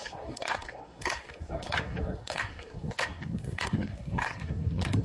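Hand claps in front of the stone stairway of El Castillo, Chichen Itza's pyramid, where clapping is known to echo back off the steps as a chirp. There are nine sharp claps, evenly spaced about two-thirds of a second apart, over a low rumble. The sound cuts off suddenly near the end.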